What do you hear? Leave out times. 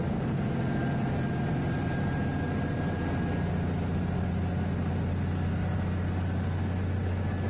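Onboard running sound of a KiHa 75 diesel railcar: its Cummins diesel engine drones steadily along with the hum of the running gear.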